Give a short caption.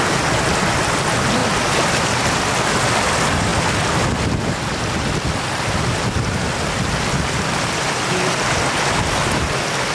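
Shallow floodwater rushing fast across a road: a steady, even rush of water.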